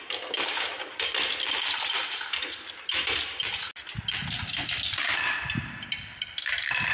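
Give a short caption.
Glass marbles rolling and clattering down wooden marble-run tracks: a dense run of small clicks and knocks as they hit the wood and each other.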